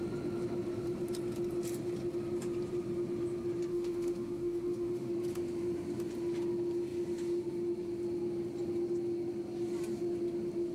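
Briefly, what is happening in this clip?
Airbus A330-300 cabin noise while taxiing after landing: the steady rumble of its General Electric CF6 engines with a steady hum, a fainter whine that slowly falls in pitch, and scattered light rattles.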